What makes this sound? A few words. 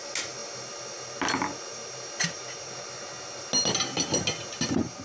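hand tool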